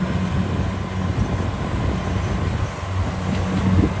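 Kubota 70 rice combine harvester's diesel engine running steadily as the machine drives across the paddy, a constant low drone.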